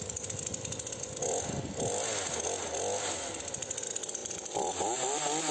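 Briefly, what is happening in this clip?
Titan TTL759CHN 40 cc two-stroke petrol chainsaw running: short throttle blips, long runs at high revs and drops back to idle, with a stretch of cutting into a log.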